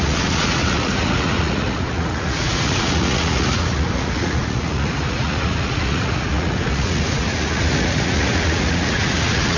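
Small waves washing onto the sand, the surf hiss swelling and fading every couple of seconds. Wind rumbles on the microphone underneath.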